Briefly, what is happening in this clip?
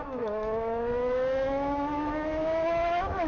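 Kawasaki Balius ZR250's high-revving 250 cc inline-four engine, which the rider says has no exhaust on it, pulling hard through the gears.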